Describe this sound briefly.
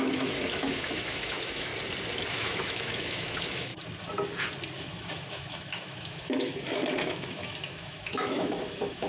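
Pakoras deep-frying in hot oil in a steel kadai, a steady sizzle. Short, sharp metallic knocks come now and then as the slotted spoon strikes the pan while turning the pakoras and lifting them out.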